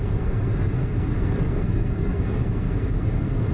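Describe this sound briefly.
Steady low rumble inside a taxi cab's cabin as the car idles and creeps forward.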